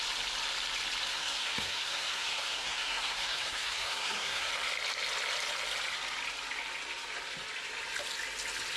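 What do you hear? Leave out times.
Beef chunks frying in an aluminium pressure-cooker pot, a steady sizzling hiss.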